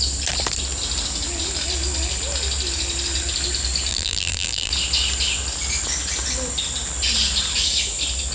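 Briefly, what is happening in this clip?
Steady high-pitched insect chorus from the riverside vegetation, with a few isolated sharp clicks.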